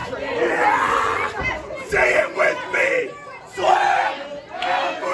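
Wrestling spectators shouting and yelling in several loud bursts, with voices overlapping.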